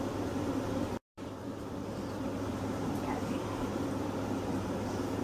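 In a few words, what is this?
room hum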